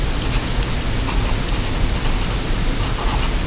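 Marker pen writing letters on paper: a series of short, faint scratchy strokes.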